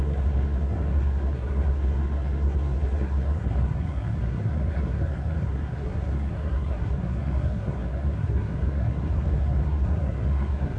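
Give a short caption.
Pesa Link class 632 diesel railcar running along the line, heard from inside: a steady diesel engine drone with rail rumble.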